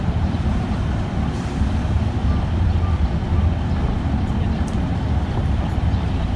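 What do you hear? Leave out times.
State Railway of Thailand NKF-class diesel railcar standing at the platform, its engine idling with a steady low rumble.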